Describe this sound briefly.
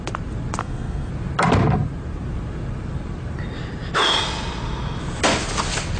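A few light footsteps.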